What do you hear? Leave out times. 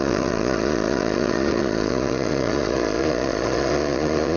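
Aprilia RX125 motorcycle's single-cylinder engine running under way with a steady note.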